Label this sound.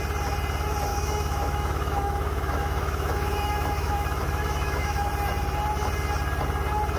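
plaster pump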